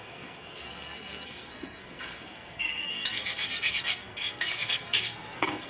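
A butcher's cleaver being sharpened against a steel rod: a quick run of rasping metal-on-metal strokes starts about halfway through and stops shortly before the end, over steady low background noise.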